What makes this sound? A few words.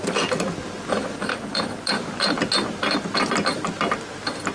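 ratchet wrench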